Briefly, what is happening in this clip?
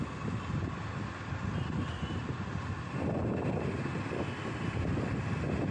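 Wind rushing over the microphone and road noise from a moving two-wheeler.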